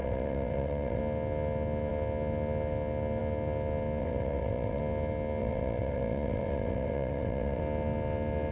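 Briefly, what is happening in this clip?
Airbus A320's IAE V2500 turbofan engine heard from inside the cabin during the climb: a steady roar with several high whining tones held level throughout.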